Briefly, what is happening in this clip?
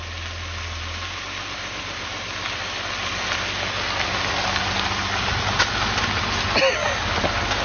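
Ford Taurus station wagon driving slowly along a gravel road and passing close by, its tyres crunching on the gravel over a low engine hum, growing louder as it nears.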